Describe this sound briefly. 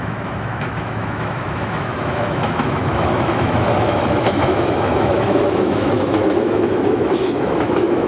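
Soviet-built E-series metro train running past on open surface track.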